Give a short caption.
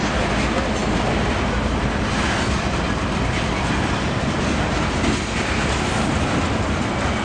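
Covered hopper cars of a freight train rolling past close by: a steady rumble of steel wheels on the rails.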